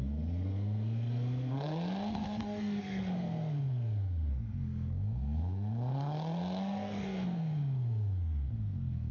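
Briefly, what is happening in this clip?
Toyota Avanza's four-cylinder engine idling through an HKS Black Titanium large-can aftermarket muffler.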